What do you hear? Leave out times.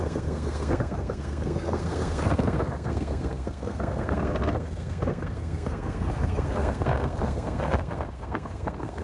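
The VW Passat driving hard through soft, sticky sand, its engine kept under load to hold momentum: a steady low rumble with tyre and body noise, and gusts of wind buffeting the microphone.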